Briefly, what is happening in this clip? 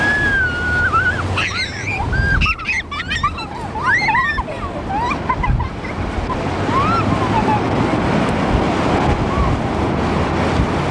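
Ocean surf breaking and washing up the beach in a steady wash.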